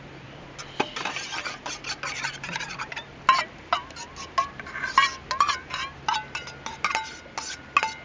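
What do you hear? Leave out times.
A metal spoon stirs and scrapes a sauce in a small stainless steel bowl, in bouts of quick clinking and scraping with brief metallic ringing.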